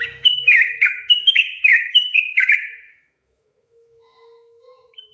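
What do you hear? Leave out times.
Yellow-vented bulbul (trucukan) singing two phrases of quick, bubbly notes, each note dropping in pitch.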